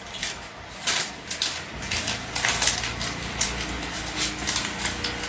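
Foil Lay's potato chip packet crinkling and rustling in quick irregular crackles as a hand rummages inside it for chips, mixed with the crunch of chips being chewed. A low steady hum comes in about one and a half seconds in.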